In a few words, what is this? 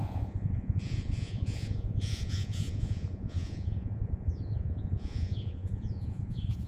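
crow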